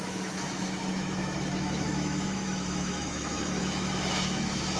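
LiuGong 926E crawler excavator's diesel engine running steadily while the machine works and swings, growing a little louder after about a second.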